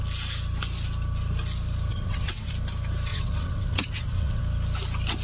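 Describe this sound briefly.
A long-handled digging tool with a metal blade chopping and scraping into hard, dry soil and roots.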